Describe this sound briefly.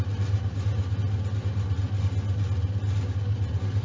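Electric potter's wheel running steadily, its motor giving a constant low hum as clay is centred on the spinning wheel head.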